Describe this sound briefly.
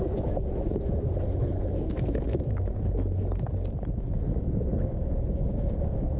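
Off-road SUV driving slowly over a rocky gravel track: the engine runs steadily, its pitch slowly drifting up and down with the throttle, while the tyres crunch and tick over loose stones, heard from a camera mounted on the vehicle's outside body.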